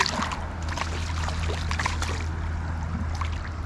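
Shallow water splashing and sloshing as a small pike is let go by hand and swims off. The small splashes come thickest over the first two seconds or so, over a steady low hum.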